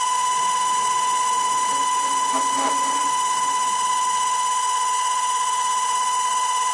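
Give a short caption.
180-watt servo motor spinning a small DIY lathe's chuck at steady speed during a light facing cut in aluminium: a constant high-pitched whine, one steady tone with fainter higher overtones.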